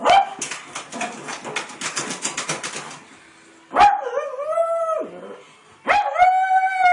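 A pug barking and howling at another dog: one sharp bark at the start, a quick run of rapid clicks, then two long, drawn-out howls, the first about four seconds in and the second about six seconds in.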